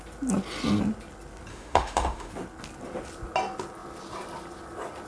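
Metal spoon stirring sauce in a stainless steel cooking pot, clinking against the pot's sides a few times, the sharpest clink about two seconds in.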